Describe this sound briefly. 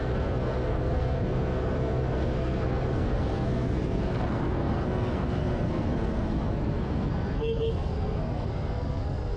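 Motor scooter running steadily at road speed, with heavy wind and road rush on the microphone.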